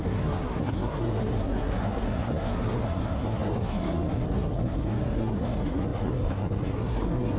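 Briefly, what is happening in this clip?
Steady rushing wind and road noise of a car being driven, deep and unbroken.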